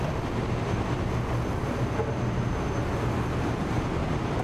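Steady rumbling noise with a low hum, the constant air-handling background of a cleanroom.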